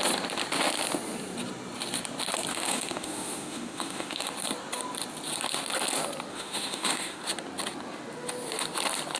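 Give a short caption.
A plastic courier mailer bag crinkling as it is handled and cut open with scissors: irregular rustling with a few sharp snips and short pauses between them.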